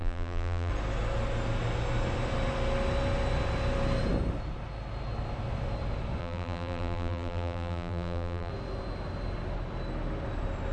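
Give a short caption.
Semi-truck's diesel engine running steadily.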